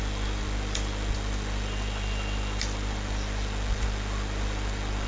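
A few sparse computer keyboard keystrokes, the clearest about half a second in and about two and a half seconds in, over a steady low electrical hum.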